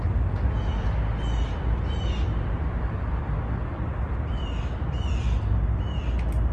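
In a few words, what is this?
animal call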